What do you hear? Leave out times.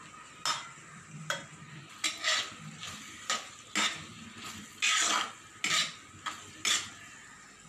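Metal spoon stirring chopped capsicum in a frying pan.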